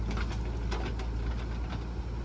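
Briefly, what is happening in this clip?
The diesel engine of a JCB 3DX backhoe loader runs steadily as its backhoe arm digs and lifts a bucket of mud, mixed with a tractor's engine idling.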